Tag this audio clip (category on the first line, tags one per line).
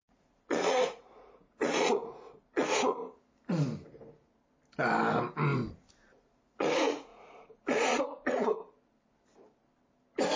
Sound effects > Other
coughs
throat